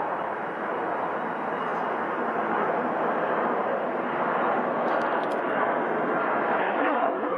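Loud, steady jet noise from a Boeing KC-767 tanker's twin turbofan engines as it flies low overhead on approach, landing gear down.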